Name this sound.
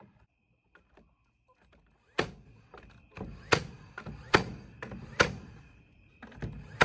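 circular saw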